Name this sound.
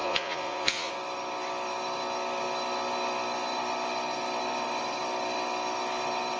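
machine hum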